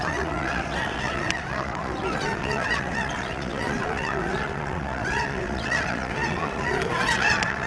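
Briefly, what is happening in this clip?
A large flock of lesser snow geese honking continuously, many calls overlapping into a dense chorus.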